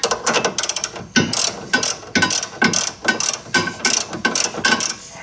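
Ratchet wrench clicking in quick back-and-forth strokes, about two to three a second, as it runs down the lower nut of a front sway bar (stabilizer) link. The clicking cuts off suddenly near the end.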